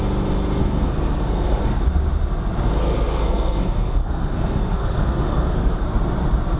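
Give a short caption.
1985 Chevy C10 pickup's engine pulling the truck up to speed, heard from inside the cab.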